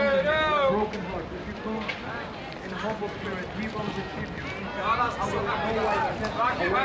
Westnieuwland, Rotterdam, Netherlands - Blaak market. Street preacher
I recorded this during the street market on Saturdays. I walked about 20 meters around Markthal